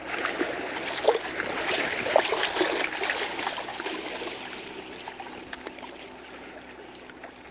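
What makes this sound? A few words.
water lapping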